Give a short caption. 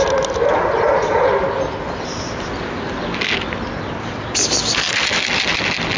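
A dog calling.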